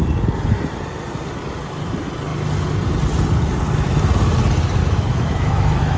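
Motor scooter engines running close by, with a low rumble that grows louder about halfway through.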